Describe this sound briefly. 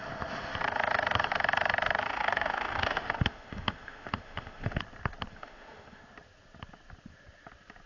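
Bicycle rattling and knocking over a rough dirt and stone track, with sharp jolts from bumps throughout.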